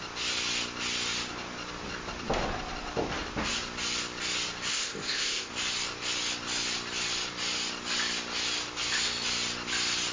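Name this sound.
spray can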